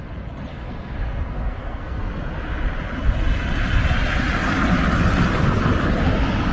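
Outdoor street ambience: a steady low rumble, with a hissing rush that swells from about halfway in and cuts off suddenly near the end.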